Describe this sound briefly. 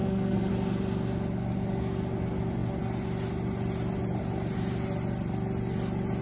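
Truck-mounted leaf vacuum running at a steady pitch, a constant drone from its engine and fan as it sucks raked leaves up through its wide hose.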